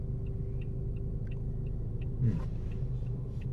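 Steady low hum inside a Toyota car's cabin while it sits stopped in traffic, with a faint, even ticking of about three clicks a second from the turn-signal indicator.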